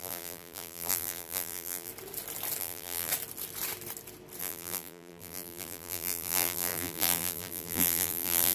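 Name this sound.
plastic packaging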